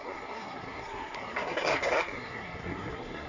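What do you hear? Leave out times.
Distant Eurofighter Typhoon's twin EJ200 turbofans giving a steady rushing jet noise as the fighter moves along the runway.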